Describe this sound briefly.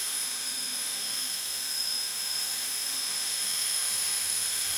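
Align T-Rex 450 electric RC helicopter with a four-blade scale rotor head hovering low: its motor and rotors give a steady high whine that swells and eases slowly.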